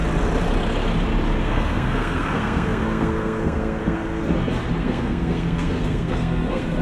Berlin: Vermessungspunkt Friedelstraße / Maybachufer - Klangvermessung Kreuzkölln ::: 21.06.2012 ::: 22:55